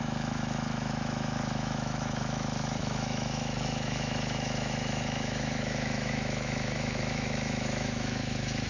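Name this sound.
tiller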